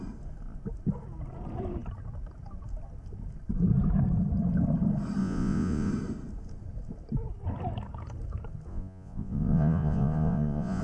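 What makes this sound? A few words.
scuba regulator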